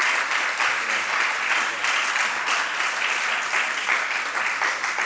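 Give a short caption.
Audience applause.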